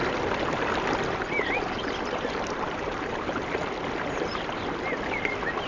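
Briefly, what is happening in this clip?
A small rocky stream running and splashing over stones, with birds chirping in short calls over the water.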